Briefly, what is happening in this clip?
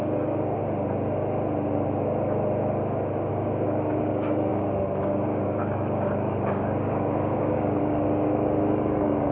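Walk-behind gasoline lawn mower engine running steadily as it is pushed across the lawn, its pitch wavering slightly.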